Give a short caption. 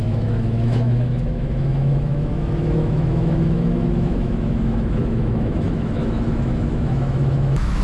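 Holden 308 V8 engine running while the car drives, heard from inside the cabin. The valvetrain runs on freshly fitted hydraulic roller lifters that the owner calls a lot quieter than the noisy flat-tappet setup.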